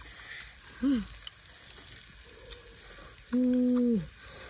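Beef and vegetables sizzling as they cook, with a steady crackle throughout. Over it come a few short pitched calls that rise and fall, and one louder held tone lasting under a second, about three and a half seconds in.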